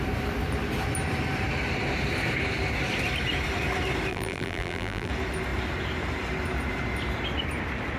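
Steady low rumble of distant road traffic, with a faint hum and a few high bird chirps around the middle.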